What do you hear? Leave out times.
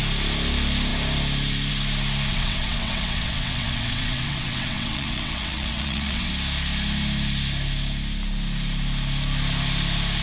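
BMW K1200S inline-four engine running through an Akrapovic slip-on exhaust as the bike is ridden, its pitch stepping up and down as the rider opens and closes the throttle. A steady rush of wind noise runs under it.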